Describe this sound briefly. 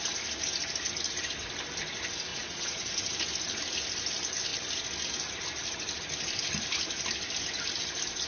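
Bathroom sink tap running steadily while a face is rinsed off with splashing hands.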